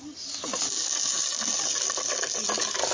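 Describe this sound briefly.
Chicken pieces frying in hot oil and browned onions in an earthenware pot.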